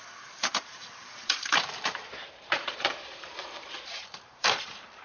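Skateboard on concrete: wheels clicking over pavement cracks, a sharp tail pop, the trucks grinding along a concrete ledge for a couple of seconds, then a loud slap as the board lands about four and a half seconds in.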